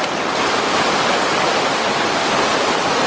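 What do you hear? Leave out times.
River rapids rushing steadily: a constant, loud roar of fast-flowing shallow water over rocks.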